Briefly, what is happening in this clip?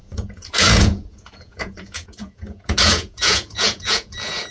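Intermittent clicks, knocks and rattles of a steel hex key and hands working the terminal screws of a plastic DC breaker enclosure, with cable handling.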